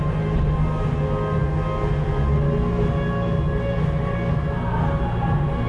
Sounds from a girls' dance lesson, recorded from the first floor, across the street.